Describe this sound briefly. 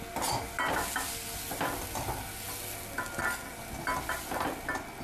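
A spoon scraping and knocking against an aluminium kadhai as cooked green chilli pickle is scooped out, giving a dozen or so sharp, irregular knocks over a faint steady hum.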